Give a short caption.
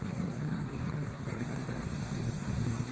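Steady outdoor background rumble, low and unbroken, with a constant thin high-pitched whine above it; no distinct events.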